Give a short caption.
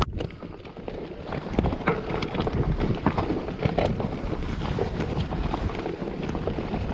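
Mountain bike riding down a dirt singletrack: wind buffeting the camera microphone over tyres rolling on dirt and stones, with frequent clicks and rattles from the bike.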